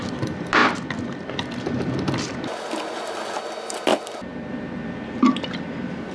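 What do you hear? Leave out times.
Scattered metallic clicks and knocks from an old steel drill chuck and vises being handled.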